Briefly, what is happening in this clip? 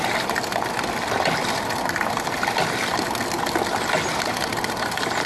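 Hydraulic ram pump running: its waste valve clacks shut again and again in a steady rhythm, with water splashing out around the valve.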